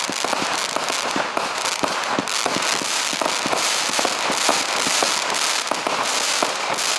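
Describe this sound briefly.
Brothers Pyrotechnics 'Shazam' firework cake firing: dense, rapid crackling and popping of bursting shells.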